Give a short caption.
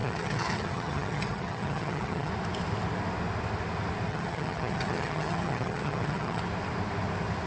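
Steady low mechanical hum and rumble of room machinery, with a few light clicks and taps of foam takeout boxes and a plastic sauce cup being handled.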